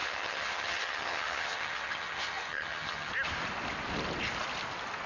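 Two short duck quacks, about two and a half and three seconds in, the second louder, over a steady wash of splashing water and rustling dry reeds.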